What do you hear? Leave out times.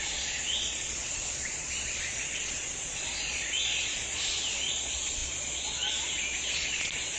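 Outdoor ambience of many birds chirping, over a steady high-pitched insect drone.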